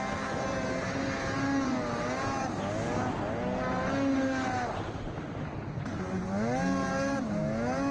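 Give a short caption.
Polaris Matryx RMK 850 snowmobile's two-stroke twin engine revving up and down under load in deep powder.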